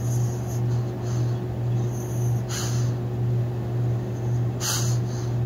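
Long-haired chihuahua snoring in its sleep: a low, steady drone under short, hissy breaths through the nose about every two seconds.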